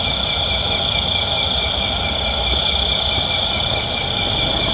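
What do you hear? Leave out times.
A steady, high-pitched chorus of insects chirping and trilling without a break, with a few sharp clicks over it.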